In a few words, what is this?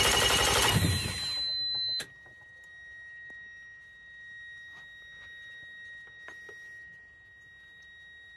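outboard starter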